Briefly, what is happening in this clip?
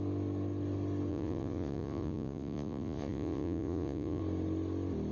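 Motorcycle engine running under steady throttle.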